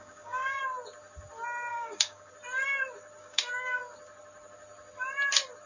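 A cat meowing over and over, five short rising-and-falling meows about a second apart, with a few sharp clicks in between.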